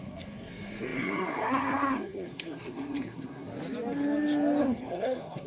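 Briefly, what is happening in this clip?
Cattle mooing, several calls one after another.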